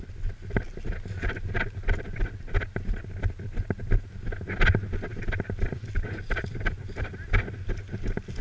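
Footsteps crunching through dry grass and fallen leaves, irregular crackles throughout, over a steady rumble of wind on the microphone.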